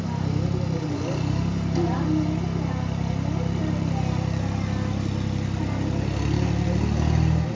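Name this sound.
tractor engine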